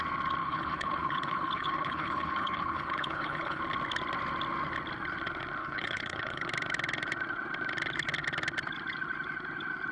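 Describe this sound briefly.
Motorcycle engine and road noise at low speed in slow traffic, recorded from the rider's own bike: a steady run with a whine whose pitch drifts slowly.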